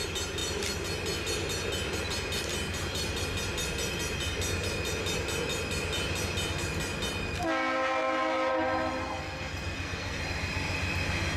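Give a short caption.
Diesel locomotive air horn sounding two chord blasts as the train runs by.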